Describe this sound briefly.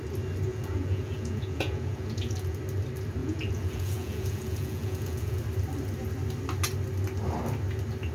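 Battered tempe deep-frying in hot oil in a wok, a steady sizzle scattered with sharp crackles and pops of spattering oil, over a steady low hum.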